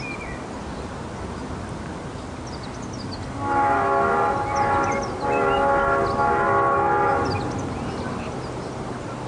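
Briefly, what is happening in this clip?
Diesel locomotive horn sounding from the approaching train while it is still out of view.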